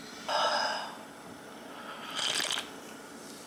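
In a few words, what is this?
sipping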